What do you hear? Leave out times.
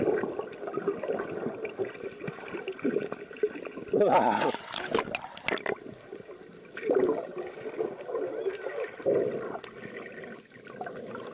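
Muffled water sloshing and bubbling heard by a submerged camera.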